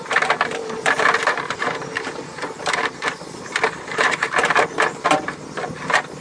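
Yellow-jacketed flexible gas tubing being handled and pushed into place, giving irregular clusters of sharp clicks and rattles.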